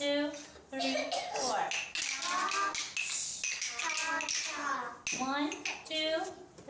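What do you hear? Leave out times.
A group of young children chanting together while tapping wooden rhythm sticks, with sharp wooden clicks scattered among the voices.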